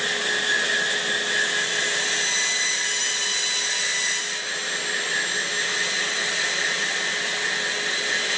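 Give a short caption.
Bandsaw running steadily, its blade ripping lengthwise through a thick bark-covered log section held against the fence.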